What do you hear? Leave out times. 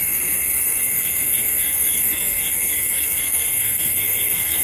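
Night chorus of crickets and frogs: a steady, dense, high-pitched drone with a rapid pulsing call running through it, over a faint low hum.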